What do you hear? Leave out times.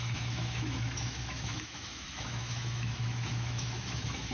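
Automatic filter-tip assembly machine running.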